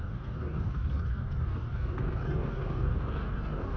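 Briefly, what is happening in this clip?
Motorcycle riding along, heard through a mounted camera.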